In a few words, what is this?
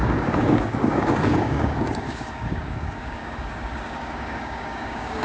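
garbage truck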